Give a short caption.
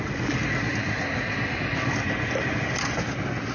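Boat motor running steadily.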